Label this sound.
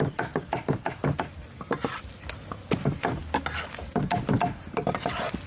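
knocking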